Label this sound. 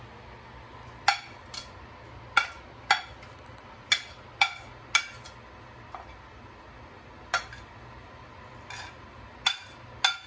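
spoon on dishes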